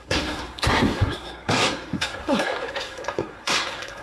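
An interior door being banged: four sharp thuds spread over a few seconds, the middle two the loudest.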